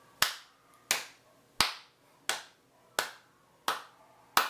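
One person clapping slowly and evenly, seven claps about 0.7 seconds apart, each trailing off briefly in the small room.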